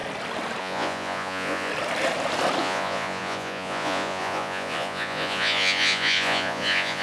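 A flock of gulls and ducks calling on the lake over a steady lapping of small waves at the shore, the calls crowding together in a dense burst about five and a half seconds in as gulls lift off the water.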